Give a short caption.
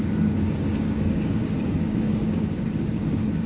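Steady cabin noise of a jet airliner in flight.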